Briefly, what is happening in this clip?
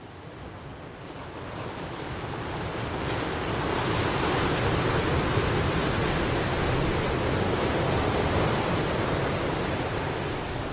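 Heavy surf breaking and washing up a sand beach.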